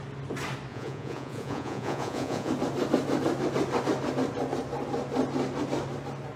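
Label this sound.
paint rubbing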